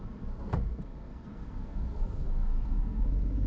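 Car cabin road noise: a low engine and tyre rumble while driving slowly, with one sharp knock about half a second in. The rumble grows louder near the end.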